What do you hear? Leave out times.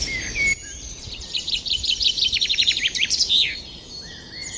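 Forest birds singing: a series of rapid, high trills and chirps.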